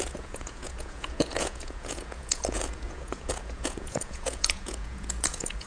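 Biting and chewing of chocolate-coated ice cream bars: the chocolate shell crunches and crackles in many quick, irregular snaps.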